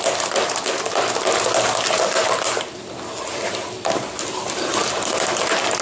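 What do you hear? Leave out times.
Thick urad dal batter being beaten by hand in a steel bowl: a quick run of wet slapping strokes.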